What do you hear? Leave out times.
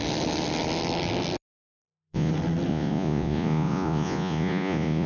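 Several 150 cc Kayak-class racing kart engines running hard on track, their pitch wavering up and down as the karts lift off and accelerate through the corners.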